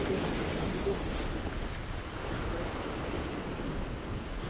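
Waves breaking against a rocky shore, with wind buffeting the microphone: a steady rushing noise.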